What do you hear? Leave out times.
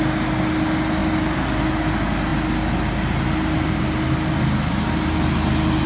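Hurricane X3 stand-on leaf blower running, its gas engine and big fan making a steady drone with a constant pitched whine.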